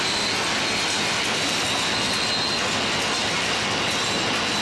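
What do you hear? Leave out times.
Automatic pillow-type packaging machine running: a steady, dense mechanical clatter with a faint high whine that comes and goes.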